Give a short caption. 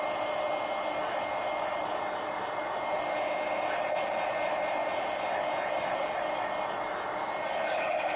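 Heat gun blowing hot air to dry a wet acrylic paint wash on a coloring book page: a steady rush of air with a faint steady whine.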